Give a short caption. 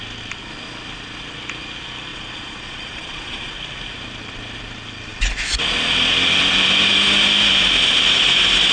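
An off-road vehicle's engine heard from the rider's own helmet.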